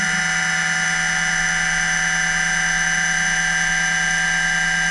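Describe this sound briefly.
Okuma MULTUS U4000 multitasking machine milling a clevis part with a small end mill: a loud, steady whine of several held tones from the spindle and the cut.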